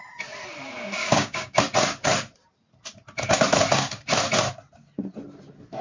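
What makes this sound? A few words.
rooster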